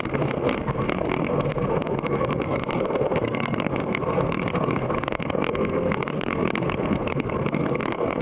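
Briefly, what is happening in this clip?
Steady loud wind rush and rumble on the microphone of an action camera riding down a rocky dirt trail on a GT Force Carbon mountain bike. Frequent sharp ticks and knocks come from the bike rattling over the trail.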